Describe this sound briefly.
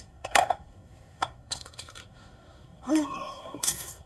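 Light fixture parts clinking and clattering against a sheet-metal tray as the ballast and wiring are pulled out by hand and set down: scattered sharp clinks.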